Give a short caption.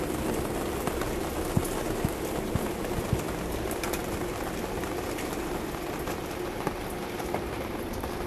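Steady rain falling on a garden after a hailstorm.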